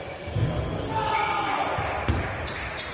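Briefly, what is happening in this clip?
Table tennis rallies: the ball clicking sharply off the bats and the table, many quick ticks.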